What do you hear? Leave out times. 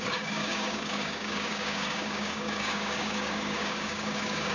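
Motor-driven banana-stem chopper running steadily with a hum and a thin high whine.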